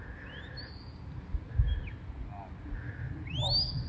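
Shepherd's whistle commands to a working sheepdog: a rising whistle early on, a short falling one about halfway, and a louder rising whistle near the end that levels off and is held at the top.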